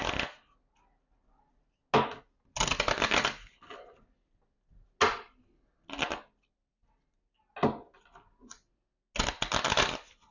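Deck of playing cards being riffle-shuffled: three fluttering bursts of rapid card clicks, with short sharp snaps of the cards in between.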